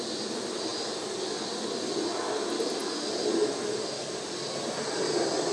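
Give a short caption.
Boeing 767 twin-engine jet airliner passing high overhead.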